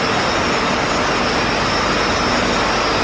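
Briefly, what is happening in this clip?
Steady, loud rushing roar of ventilation and cooling machinery in a particle-detector hall, with a few faint steady hums and whines over the noise.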